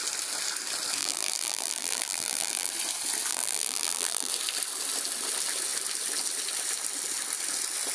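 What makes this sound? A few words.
waterfall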